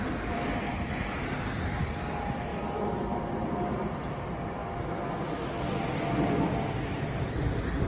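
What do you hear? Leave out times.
Road traffic: a steady rushing vehicle noise that slowly grows louder.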